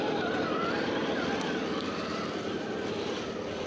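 Radio-controlled off-road car running, its electric motor and gears making a whine whose pitch rises and falls with the throttle.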